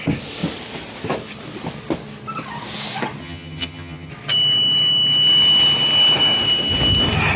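A sailboat's inboard engine being started: a steady high beep from the engine panel's alarm buzzer for about three seconds, then the starter cranking and the engine catching near the end as the buzzer cuts out. A few short knocks come before it. This start is the test of whether raw cooling water flows again after a clogged strainer was cleared.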